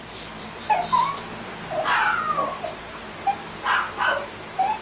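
Maltese bitch in labour whimpering: a loud high cry just after the start, then several shorter, fainter whimpers falling in pitch.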